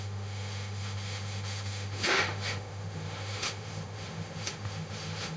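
Kitchen knife slicing a peeled carrot into thin rounds on a plastic cutting board: soft cuts, with one sharp knock of the blade on the board about two seconds in that stands out above the rest.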